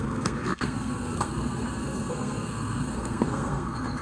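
Steady outdoor hiss of light rain falling on a wet yard, with a few faint ticks.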